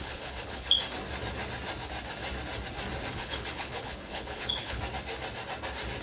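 A carrot being grated on a metal box grater standing in a stainless steel bowl: continuous rapid rasping strokes that stop just before the end.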